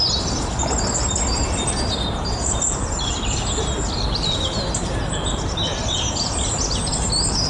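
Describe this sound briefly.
Many short, high-pitched bird chirps and peeps, coming thick and fast with a few louder bursts, over a steady low background noise.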